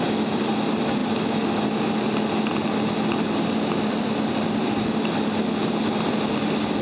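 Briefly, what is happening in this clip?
TIG welding arc brazing a crack in cast iron with bronze filler rod, the braze just beginning to melt into the joint: a steady, even buzzing hum that runs without a break.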